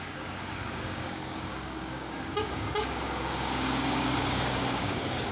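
Volvo FH12 truck's 12-litre six-cylinder diesel running as the tractor unit pulls a container trailer past, getting louder about three and a half seconds in as it draws level. Near the middle, two short horn toots sound in quick succession.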